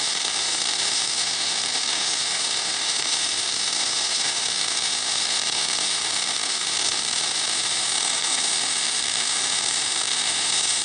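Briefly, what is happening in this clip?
Semi-automatic MIG/MAG welding arc running with a steady crackle as the torch is drawn along a continuous 10 mm fillet weld, the machine set to a high wire feed and high current.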